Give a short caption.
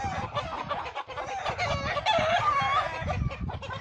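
A hen squawking and cackling over and over in loud agitated calls as she attacks a downed bird of prey.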